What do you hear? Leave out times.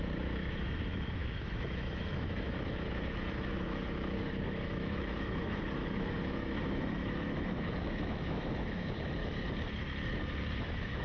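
Honda CRF300 Rally's single-cylinder four-stroke engine running at a steady pace while riding.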